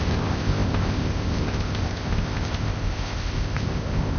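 Steady, loud, rumbling roar of Mount Etna's lava fountain erupting from the summit crater, with wind buffeting the microphone.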